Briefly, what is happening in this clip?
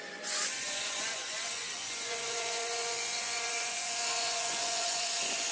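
A few light knocks over a low hum.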